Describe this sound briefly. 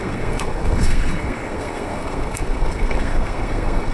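Shallow river water rushing over rocks in a steady wash, with a few sharp ticks.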